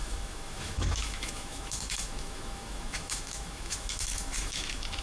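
Small sharp clicks and taps of a folding knife's parts and a precision screwdriver being handled during reassembly, with a louder knock about a second in and quick runs of clicks after it.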